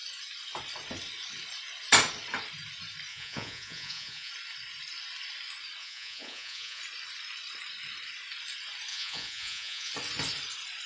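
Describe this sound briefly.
Vegetables stir-frying in a wok: a steady sizzle, with a wooden spatula scraping and knocking against the pan.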